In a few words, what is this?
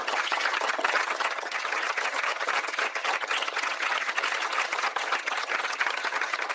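audience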